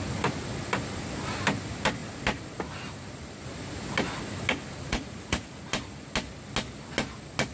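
A hand tool striking wood again and again: about twenty sharp blows, irregular at first, then steady at roughly two to three a second from about four seconds in.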